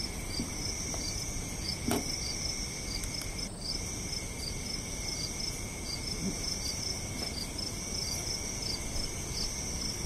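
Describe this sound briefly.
Insects chirring steadily at several high pitches, one with a fast pulsing chirp, with a few light knocks.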